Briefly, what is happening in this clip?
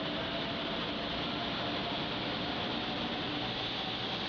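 Eight-car JR West 500 series shinkansen departing, its cars running past close by with a steady rush of running noise.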